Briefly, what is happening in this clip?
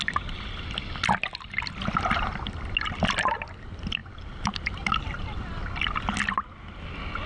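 Sea water lapping and splashing against a camera held at the surface, with irregular sharp slaps and gurgles as small waves wash over the housing.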